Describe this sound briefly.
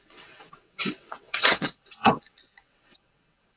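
Darts being pulled out of a dartboard and handled: a few light clicks and rustles.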